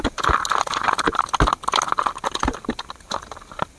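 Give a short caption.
A spoon scooping thick hot sauce from a small bowl and dabbing it onto crispy fried meatballs, close to the microphone.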